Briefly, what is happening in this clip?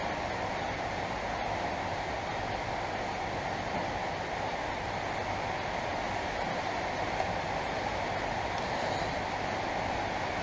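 Steady heavy rain on the garage roof, heard from inside as an even hiss that does not let up.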